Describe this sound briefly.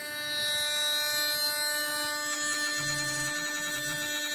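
A CNC router spindle runs with a steady whine while its bit carves a wooden cylinder turning on the rotary fourth axis. The cutting noise swells and eases as the cut goes on.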